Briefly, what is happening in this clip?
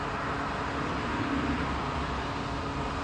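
Petrol pump dispensing fuel into a car's tank: a steady motor hum with the hiss of fuel flowing through the nozzle.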